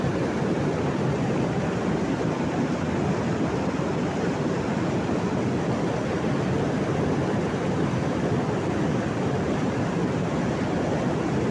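Dirty backwash water from a rapid sand filter spilling over the weir edges of the concrete wash-water troughs and splashing down in a steady rush.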